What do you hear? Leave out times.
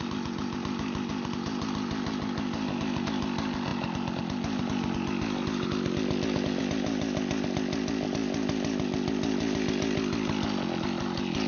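Dolmar 120si two-stroke chainsaw idling steadily, running with its air filter cover off and the carburetor intake open.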